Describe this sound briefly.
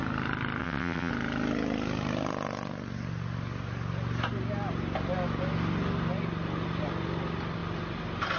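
Roadside traffic.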